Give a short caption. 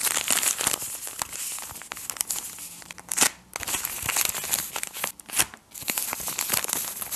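Hand-drawn paper cutouts being shuffled and handled: steady paper rustling and crinkling, with many sharp flicks and taps as the sheets are leafed through.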